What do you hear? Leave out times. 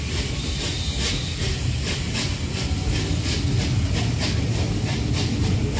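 Bulleid Pacific steam locomotive No. 34070 passing close by with a steady hiss of steam and a low rumble.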